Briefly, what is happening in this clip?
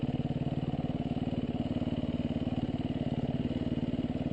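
Dirt bike engine running at steady low revs while being ridden, heard close up from the rider's helmet, with an even stream of firing pulses and no big revs.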